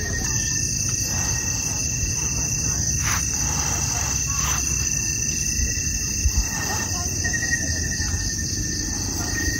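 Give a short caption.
Insects chirring steadily, a continuous high-pitched drone with fainter lower tones beneath it, broken by a few faint knocks.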